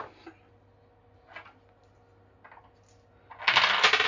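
Rifle bullets and a plastic bullet box being handled on a desk: a few light plastic clicks, then a louder metallic clatter of bullets rattling together near the end.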